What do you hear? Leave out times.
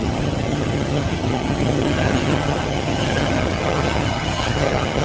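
Container wagons of an intermodal freight train rolling past as it gathers speed: a steady rumble of steel wheels on the rails.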